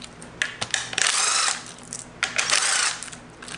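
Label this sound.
impact driver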